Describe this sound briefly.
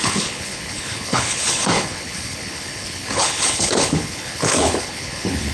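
Handling noise: short plastic clicks and knocks, with some rustling, as a cordless drill and its packaging are picked up and moved; three sharper knocks stand out. The drill's motor is not running.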